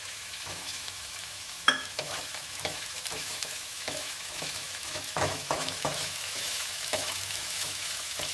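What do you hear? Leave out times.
Chopped vegetables with peas sizzling in hot oil in a pan while being stirred, a spoon scraping and clicking against the pan many times.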